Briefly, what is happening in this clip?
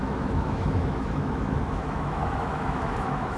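Steady road and engine rumble heard from inside a car cruising on a multi-lane road.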